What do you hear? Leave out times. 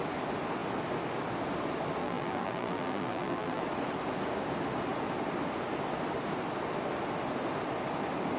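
Shallow mountain stream running over rocks and pebbles, a steady, unbroken rush of water.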